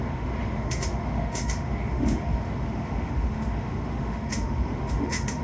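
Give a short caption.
Interior running noise of a GWR Hitachi Class 802 train coach at speed: a steady low rumble with a steady hum over it. Frequent short, sharp high clicks come from rattles in the coach.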